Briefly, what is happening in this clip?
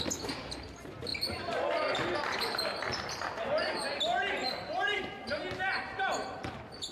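A basketball being dribbled on a hardwood gym floor during play, with repeated bounces, and untranscribed voices calling out now and then, echoing in the gymnasium.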